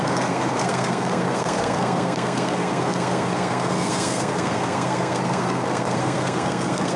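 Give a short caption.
Steady engine hum and road noise inside a moving vehicle at motorway speed.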